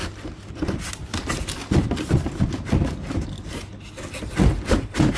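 Cardboard packaging rubbing and scraping as a tight-fitting insert is worked out of a box, with several sharp knocks near the end.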